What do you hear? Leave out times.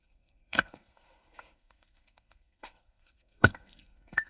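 Wooden kindling sticks being split with a knife.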